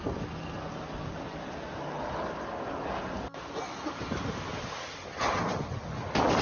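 Hurricane-force wind buffeting the phone's microphone: a steady rumbling noise, then heavier gusts in the second half, with a sudden loud blast near the end.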